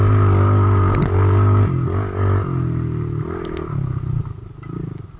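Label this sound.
dirt bike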